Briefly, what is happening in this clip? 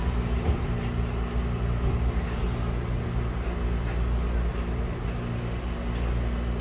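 Tobu 6050 series electric train heard from inside the car while running: a steady low rumble.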